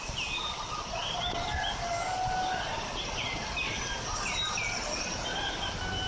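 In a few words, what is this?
rooster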